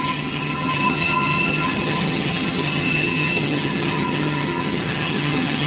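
Passenger coaches rolling past on curved track: a steady rumble of wheels on rail, with high-pitched wheel squeals coming and going.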